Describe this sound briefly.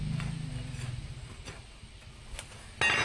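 A metal blade scraping and digging in hearth ash, with scattered sharp metallic clinks and knocks.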